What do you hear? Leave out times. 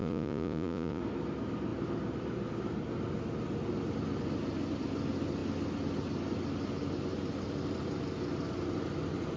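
CIL-SP-D maxi-roll toilet paper and kitchen towel rewinding line running steadily.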